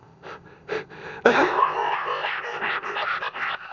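Men laughing loudly and heartily. The laughter breaks out about one and a half seconds in after a quiet start and goes on in quick rising-and-falling peals.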